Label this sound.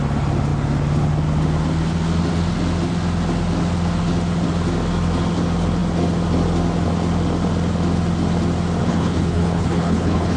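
aircraft engine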